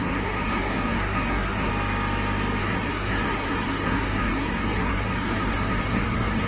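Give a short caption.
Compact loader tractor's engine running steadily at an even throttle while the tractor drives along.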